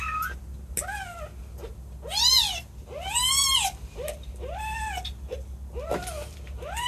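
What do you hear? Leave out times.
Very young kittens mewing.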